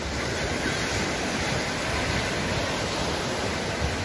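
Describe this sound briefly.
Small sea waves breaking and washing up a sandy beach, a steady rush of surf.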